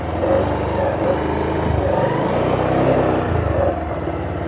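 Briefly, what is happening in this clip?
Motorcycle engine running at low speed over a rough track, its revs rising and falling repeatedly as the throttle is opened and closed.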